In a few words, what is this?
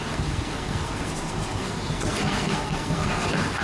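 dough mixing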